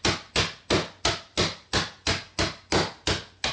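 Wooden rolling pin beating rich tea biscuits in a plastic bag on a wooden worktop to crush them. About a dozen steady blows, roughly three a second, stopping just before the end.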